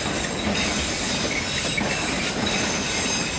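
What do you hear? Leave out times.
Intermodal freight train's container wagons rolling past: a steady rumble with the clatter of wheels over the rails, and high-pitched wheel squeal that comes and goes.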